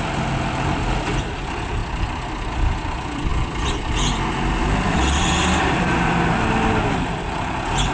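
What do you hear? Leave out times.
Forklift engine running steadily under load while it carries a tank.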